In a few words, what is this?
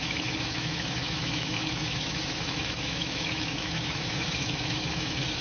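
frying food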